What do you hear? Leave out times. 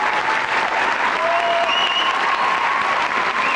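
Studio audience applauding steadily, with scattered short whistles over the clapping.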